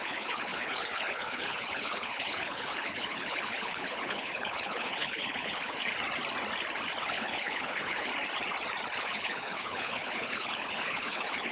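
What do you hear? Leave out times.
Fast-flowing stream rushing over rocks and small cascades: a steady, even rush of water.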